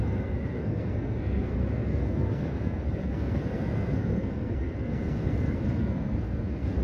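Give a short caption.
A freight train passing close by.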